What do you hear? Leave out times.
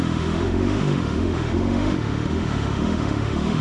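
Off-road dirt bike engine running hard, its revs rising and falling continuously as the throttle is worked and gears change, with some rattle from the machine.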